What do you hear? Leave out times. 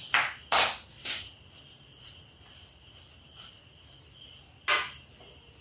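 Steady high-pitched chirping of insects.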